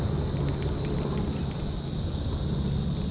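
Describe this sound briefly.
Steady high-pitched chorus of insects over a low rumble.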